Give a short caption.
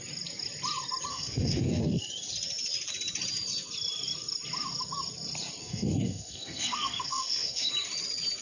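Birds calling in the open.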